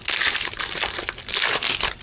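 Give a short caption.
Hands handling trading cards and their packaging: crinkling and tearing of wrapper and plastic, with scattered sharp taps and clicks and several longer stretches of rustling.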